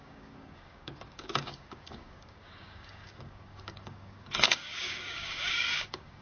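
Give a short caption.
Kobalt 24V brushless 3/8-inch cordless impact wrench running in three short bursts.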